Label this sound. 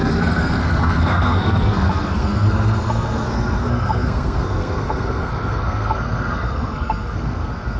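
bus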